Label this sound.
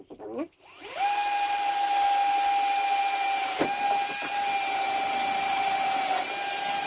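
power drill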